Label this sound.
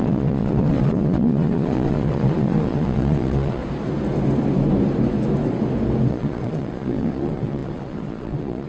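thunder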